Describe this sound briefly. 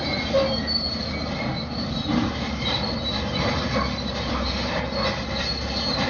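Crawler bulldozer working, its diesel engine running steadily under a continuous grinding from the steel tracks.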